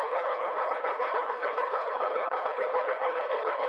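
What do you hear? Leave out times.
HO-scale model freight train running on track, a steady mechanical rolling hum and clatter of wheels and motor picked up by a camera riding on a flat car just behind the locomotive's tender.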